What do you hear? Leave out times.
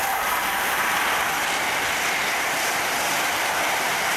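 Hitachi Class 800 (IEP) train, unit 800001, passing through a station.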